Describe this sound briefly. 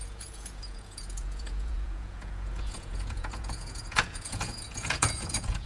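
A bunch of keys jangling while a door is unlocked.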